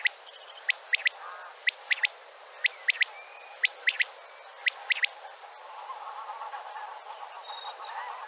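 Male common quail singing: six quick three-note phrases, about one a second. About six seconds in, a lower, rougher chattering sound takes over.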